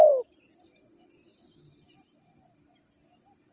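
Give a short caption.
Spotted dove cooing.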